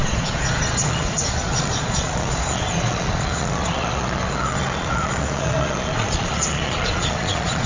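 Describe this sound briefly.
Sparrows chirping in short scattered calls.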